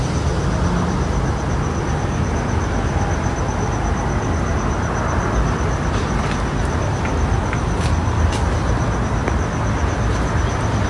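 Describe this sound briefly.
A cricket chirping steadily in a high, evenly pulsed tone over low rumbling handling noise.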